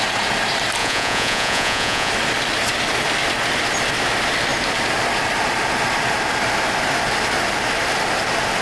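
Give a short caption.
Steady rolling noise of a freight train of covered hoppers and the pickup pacing it, heard from inside the moving cab.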